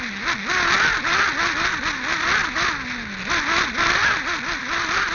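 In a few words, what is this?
RC car engine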